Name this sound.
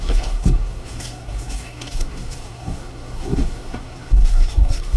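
hiss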